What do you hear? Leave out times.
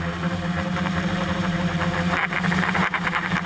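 Drone's electric motors and propellers whirring steadily, recorded by the camera it carries, with a low hum whose pitch wavers slightly as the craft manoeuvres over a hiss of rushing air.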